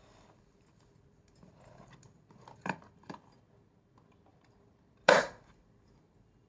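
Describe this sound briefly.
Glass spice jars with metal caps being handled and set into a spice-rack stand.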